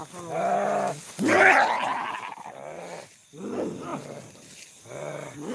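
A man's voice growling and groaning in a string of short, animal-like cries, each under a second, with one louder, higher cry about a second in.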